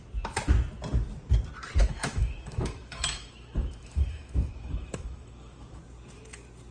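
A can of condensed cream of mushroom soup knocked and tapped to empty it into a ceramic slow cooker: about a dozen irregular dull thuds and clicks over five seconds.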